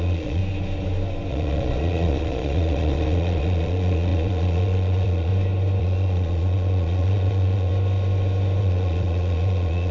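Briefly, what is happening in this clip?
Vehicle travelling at a steady road speed: a constant low engine and road drone that does not change.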